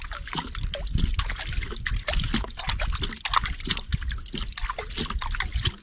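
Water sloshing and trickling at an ice-fishing hole, with many small irregular splashes and drips, easing briefly about six seconds in.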